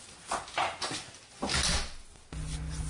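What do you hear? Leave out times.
Work boots stamping and scuffing on a tile floor.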